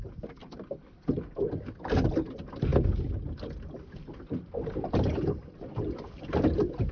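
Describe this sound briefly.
Rough sea slapping against a small boat's hull, with wind buffeting the microphone. It comes in irregular surges broken by sharp knocks.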